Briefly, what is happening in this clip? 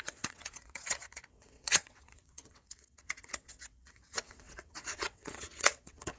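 A cosmetics box and tube being opened and handled by hand: a long run of irregular scratchy rustles, scrapes and crinkles from the cardboard packaging.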